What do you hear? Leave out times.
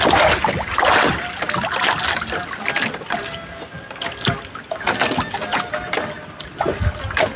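Water lapping and splashing against the hull of a wooden outrigger canoe in irregular washes.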